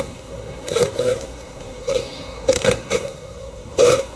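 Sandpaper rubbed across the contact points of a Nelson Brothers hit-and-miss engine's igniter in several short, irregular scraping strokes, lightly cleaning the fuel-fouled points.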